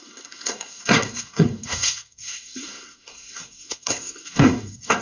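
Tarot cards being gathered up from the table and handled: short slides and taps, with a sharper knock a little after four seconds in.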